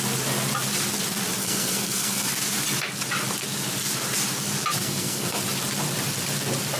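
Slices of Spam frying in oil on a steel griddle: a steady sizzle with scattered crackles and pops.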